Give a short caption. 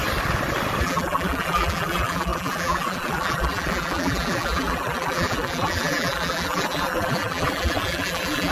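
Steady engine, tyre and wind noise of vehicles travelling along a road.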